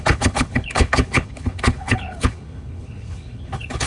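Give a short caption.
Kitchen knife slicing a small red onion on a wooden chopping board: two runs of quick, even knocks of the blade on the board, with scattered single taps between them.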